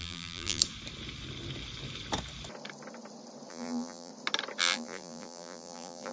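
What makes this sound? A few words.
paper handling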